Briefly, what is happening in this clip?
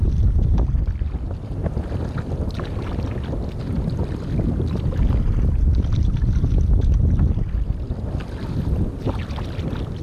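Wind buffeting the microphone of a bow-mounted camera on a surfski. Under it come the repeated splashes of a wing paddle's strokes and water rushing along the hull.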